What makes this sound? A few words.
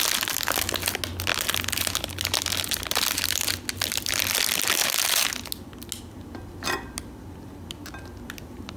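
plastic wrapper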